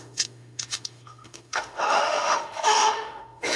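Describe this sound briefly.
Hands working the string-and-axle drive of a home-made tape-measure-powered toy car.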